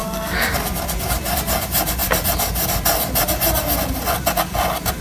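Black Sharpie marker scribbling on paper, many quick short strokes filling in a small solid circle.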